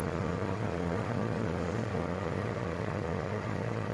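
Steady background hum with an even hiss, unchanging throughout: room tone.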